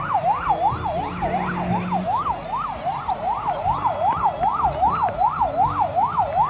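Police car siren yelping: one tone sweeping up and down about three times a second, with low road rumble beneath.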